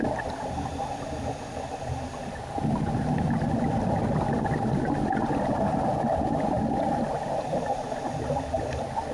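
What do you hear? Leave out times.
Muffled underwater noise of scuba breathing heard through the camera housing: the diver's exhaled regulator bubbles rumbling in long stretches, with a few brief lulls between breaths.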